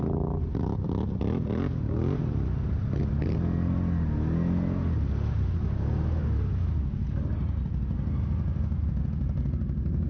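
ATV engine revving up and down several times as the quad drives through shallow muddy floodwater, then running more steadily in the second half.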